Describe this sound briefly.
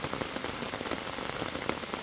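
Heavy monsoon rain falling steadily on a flooded paved road and roadside bushes, an even downpour with no letup.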